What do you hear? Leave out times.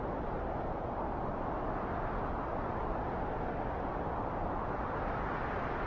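Wind blowing steadily, a low rushing noise that swells and eases gently.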